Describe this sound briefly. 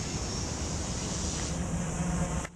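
Quadcopter's brushless outrunner motors (T-Motor MT4006) and propellers running in flight, a steady buzz that wavers in pitch as the throttle is adjusted to hold a hover. Wind noise on the microphone runs underneath, and the sound breaks off sharply several times where the shots change.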